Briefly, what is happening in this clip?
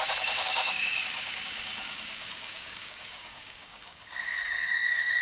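Märklin H0 model train running on the layout's track.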